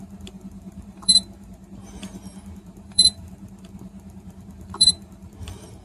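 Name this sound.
camera beep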